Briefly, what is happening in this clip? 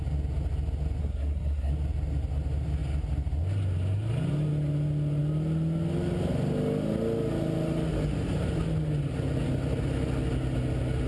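Engine of an off-road vehicle driving across sand, heard from on board. It runs at a steady low drone.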